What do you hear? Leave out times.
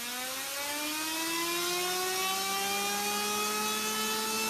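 Compressed-air blow gun blasting a fidget spinner held in a jig, spinning it up: a loud hiss of air with a whine from the spinning spinner that climbs in pitch.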